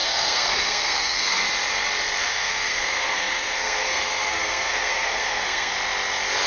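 Wosai MX-001 cordless battery pressure washer running: the steady whine of its small electric pump motor with the hiss of the water jet. The spray hiss grows louder near the end.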